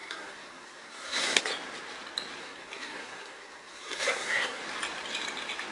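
Eating raw watermelon chunks with a fork from a glass bowl: a fork spearing wet fruit, then a juicy bite and chewing. The two loudest moments come about one and a half seconds in and again about four seconds in.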